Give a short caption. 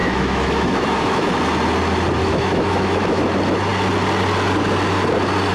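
Diesel engines of excavators and crawler dozers running steadily and loudly.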